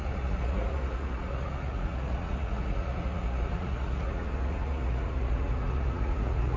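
Tractor diesel engine running steadily under load, heard from inside the cab, in third gear of the second range with its PTO driving a rotary hay tedder at the 540 eco setting.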